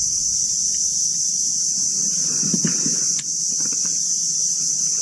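Steady, high-pitched drone of an insect chorus in the mangroves, unbroken throughout, with a couple of sharp clicks: one about three and a half seconds in and one near the end.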